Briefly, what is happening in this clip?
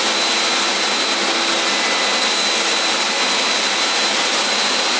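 A 3200 W three-motor 80-litre commercial wet-and-dry vacuum cleaner running steadily, with a hum and a high whine, while its floor nozzle sucks up water from a concrete floor.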